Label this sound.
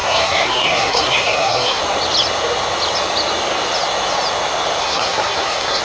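bird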